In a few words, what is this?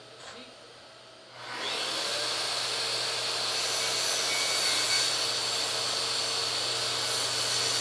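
track saw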